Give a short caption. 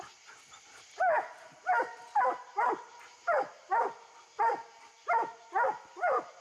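Coonhounds barking treed at the base of a tree.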